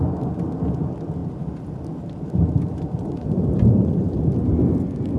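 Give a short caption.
Thunder rolling and rumbling through heavy rain.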